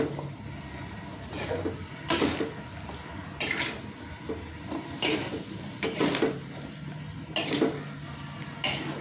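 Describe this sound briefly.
Metal spatula scraping and knocking against a wok as mixed vegetables are stir-fried, over a steady sizzle of frying.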